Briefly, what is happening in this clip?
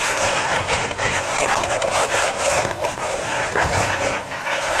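Hands rubbing and pressing leather flat over cardboard to stick it down with glue: a soft, continuous rustling and scuffing with a few stronger strokes.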